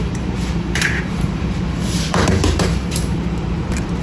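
An egg being cracked against the edge of a mixing bowl: a quick cluster of sharp taps and a crack a little over two seconds in, with faint handling noise around it.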